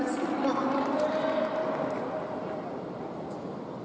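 A man's voice calling out after a sabre touch, with one held note about a second in, over hall noise that fades toward the end.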